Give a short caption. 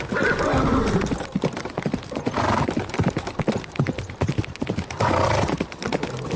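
Horses whinnying several times, long wavering calls that fall in pitch, over rapid hoofbeats.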